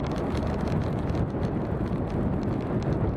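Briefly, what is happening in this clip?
Steady, loud wind rush buffeting the action camera's microphone while riding along the road, with road noise underneath.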